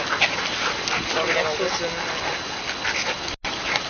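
Small dogs, West Highland white terriers, making short pitched vocal sounds as they play, over people's voices in the background. The sound cuts out for an instant near the end.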